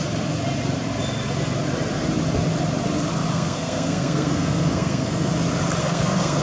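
Steady low rumble of distant motor traffic over an even background hiss.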